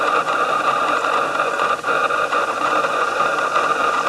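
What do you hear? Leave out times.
Steady whirring hiss that stays even throughout, with no calls or distinct events.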